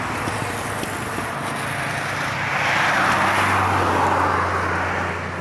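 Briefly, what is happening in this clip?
A car driving: a steady engine hum under road and tyre noise.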